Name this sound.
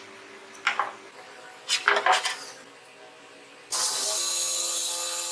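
power drill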